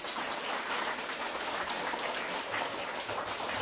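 Large group of students clapping together on a signal, a dense, steady round of applause with no let-up, each trying to clap as loudly as they can.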